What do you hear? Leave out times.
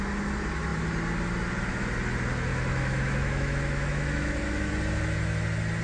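Stock 3.4-litre 5VZ-FE V6 of a 2004 Toyota Tacoma running under load on a chassis dynamometer for a baseline power run. Its pitch climbs steadily for most of the run.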